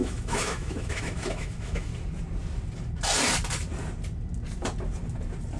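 Packing tape pulled off the roll to seal a small cardboard shipping box: one loud rip about three seconds in, with a fainter, shorter pull earlier.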